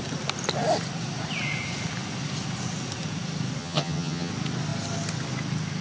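Outdoor ambience: a steady low hum with scattered faint clicks and taps, and one short high squeak about one and a half seconds in that drops in pitch and then holds.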